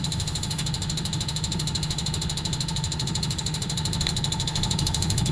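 Homemade reed-switch pulse motor running: its magnet rotor spins past a ferrite-core coil, giving an even, rapid pulsing over a steady hum.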